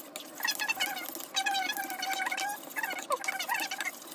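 A spoon clicking and tapping against a bowl as food is stirred and mixed, in many short irregular clicks. Faint wavering high-pitched tones run in the background.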